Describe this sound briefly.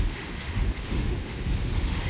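Empty hopper cars of a CSX freight train rolling past.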